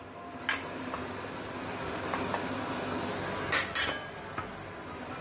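Sharp clinks of a plate and utensils against a stainless steel pan as fishmaw pieces are tipped into the soup: a couple of light clinks early on, a louder pair about three and a half seconds in, then a small one.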